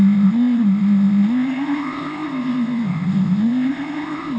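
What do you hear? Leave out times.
VX-18 nitro engine of an HSP Warhead 1/10 buggy, a small two-stroke glow engine, running loud close to the camera and blipped on the throttle over and over.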